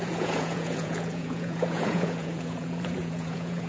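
A steady low motor drone over wind and sea noise, with a few faint clicks.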